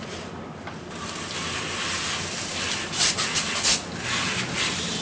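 Water spraying from the handheld shower head of an Alpha instant electric water heater as the water is turned on: a steady hiss that builds up about a second in, with a few louder surges of spray a little after three seconds.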